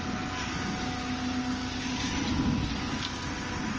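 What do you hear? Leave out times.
Aimix 750-liter concrete mixer pump running steadily, a constant machine drone with a steady hum, broken by scattered short knocks and clatter.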